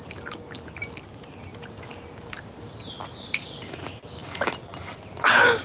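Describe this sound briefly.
Drinking from a large glass bottle: small swallowing and mouth clicks.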